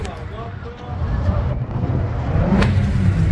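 Road traffic on a busy street: cars passing, a steady low rumble that gets louder about one and a half seconds in.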